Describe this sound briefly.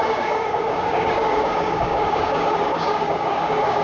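E235-series Yamanote Line electric train passing close by, its wheels running and clattering over the rails under a steady whine from its traction motors.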